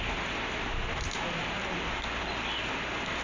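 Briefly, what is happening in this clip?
Plastic shrink-wrap being cut and peeled off a small cardboard box.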